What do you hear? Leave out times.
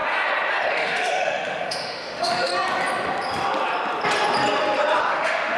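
Futsal match sounds: players' and spectators' voices throughout, with the ball being kicked and bouncing on the hall floor in sharp knocks.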